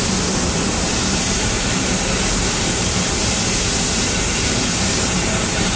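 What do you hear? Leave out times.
Jeweler's gas torch flame hissing steadily as it heats a silver cane cap, with a faint low hum beneath.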